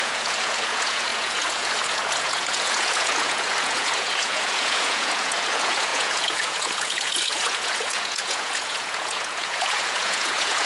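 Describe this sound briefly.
Small sea waves washing and lapping against shore rocks.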